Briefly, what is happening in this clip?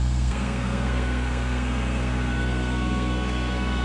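Kubota LX2610 compact tractor's three-cylinder diesel engine running at a steady speed.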